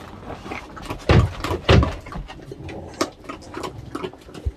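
Several dogs eating from bowls on a laminate floor: scattered small clicks and crunches, with two louder knocks about one and a half seconds in.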